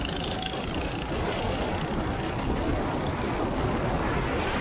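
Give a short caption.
Go-kart engine running at speed under heavy rushing noise, likely wind on the microphone.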